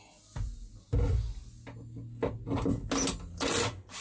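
Cordless drill driving a self-tapping screw through a sheet-metal bracket: the motor whirs steadily from about a second in, and several sharp clicks and knocks of the driver and screw on the metal follow in the second half.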